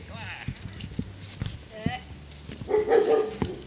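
A dog barking: a short bark about two seconds in and a louder, longer one about three seconds in.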